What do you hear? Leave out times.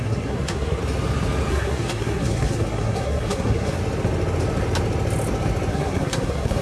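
A motor vehicle or heavy machine's engine running steadily with a low hum, with scattered sharp knocks and clanks.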